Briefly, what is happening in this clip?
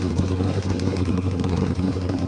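1970 Triumph 650 parallel-twin engine idling through short exhaust pipes after a first-kick start.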